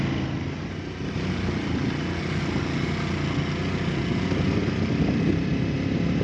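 Motorcycle engine running steadily while the bike rides along, heard from on the bike with wind rushing over the microphone.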